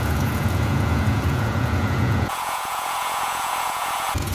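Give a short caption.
Frying in a pan on the stove: an even sizzling hiss over a steady low mechanical hum.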